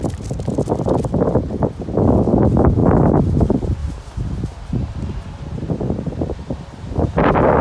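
Wind buffeting the phone's microphone in uneven gusts, loudest about two and a half to three and a half seconds in, with a sharp louder gust just before the end.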